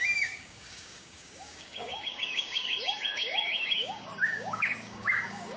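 Several forest birds calling together: a rapid high trill of about a dozen notes, short rising whistles repeated about every half second, and a few louder sharp calls near the end.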